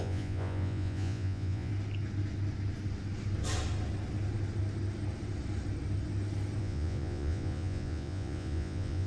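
Toshiba cargo lift car travelling upward: a steady low hum and rumble of the ride heard inside the cab, with a sharp clunk just after the start and a fainter click about three and a half seconds in.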